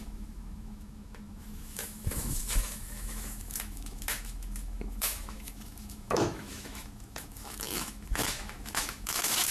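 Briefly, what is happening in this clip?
Plastic shrink-wrap foil on an LP record sleeve being cut open at its sealed seam with a serrated knife and pulled off, crinkling and crackling in irregular bursts.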